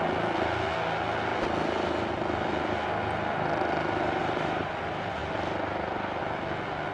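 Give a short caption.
A drum corps brass ensemble with mellophones holding sustained long tones together in an intervallic warm-up. The chord changes pitch a couple of times.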